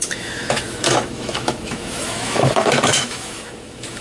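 Cotton fabric with a pinned zipper being handled and moved across a cutting mat: rustling with scattered light clicks and taps, a small cluster of louder clicks about three seconds in.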